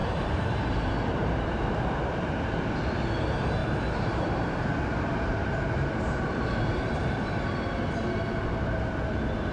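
Electric train noise: a loud, steady rumble with a faint whine of a few held tones above it.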